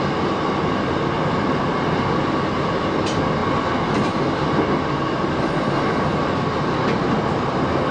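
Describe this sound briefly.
Shin-Keisei 8000 series electric train running along the line, heard from the driver's cab.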